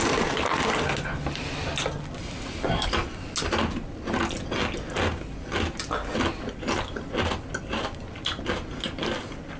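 Ridge-cut potato crisps being crunched and chewed, a run of short irregular crunches, with the crisp packet rustling near the start.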